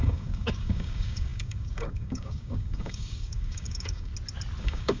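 Wind rumbling on the microphone, with scattered light clicks and knocks from a fish being landed and handled in the boat; the loudest knock comes near the end.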